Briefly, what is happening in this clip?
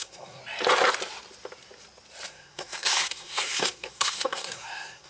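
Steel trowel scraping and tapping on concrete in short, irregular strokes as fresh rapid-set mortar is pressed and smoothed into a chipped patio step edge.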